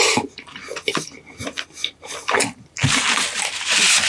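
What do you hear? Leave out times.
Close-miked mukbang eating of honey-glazed chicken drumsticks with olives: biting and chewing mouth sounds, a dense irregular run of small clicks and smacks.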